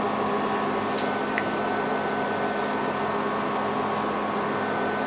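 A sharp knife slicing and trimming fat and connective tissue from a beef chuck roast: a few faint, scratchy strokes over a steady background hum.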